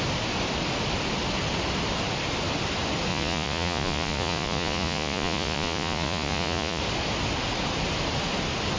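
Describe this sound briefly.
Small waterfall pouring in several streams over a rock ledge into a pool: a steady, even rush of falling water that does not change.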